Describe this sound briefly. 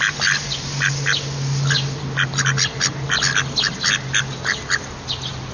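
Mallard ducks calling.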